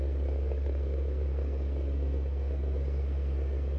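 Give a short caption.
Steady drone of an ATR 42-320's twin turboprop engines and propellers heard inside the cockpit in flight: a loud, unchanging low hum under a broad rush of airflow noise.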